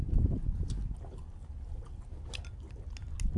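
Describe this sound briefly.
Close-up eating sounds: chewing, with many small sharp clicks of chopsticks against plates and bowls.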